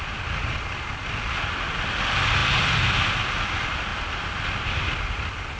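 Wind rushing over the microphone in paragliding flight, a steady rumble and hiss that swells about halfway through and again briefly a little later.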